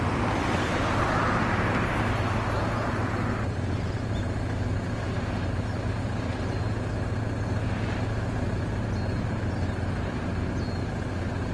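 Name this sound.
ship horn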